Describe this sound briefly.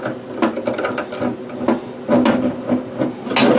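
Metal coaxial connectors being unscrewed and threaded together by hand while a coaxial attenuator is fitted into the line: many small irregular clicks, taps and scrapes of the metal coupling nuts, over a steady low hum.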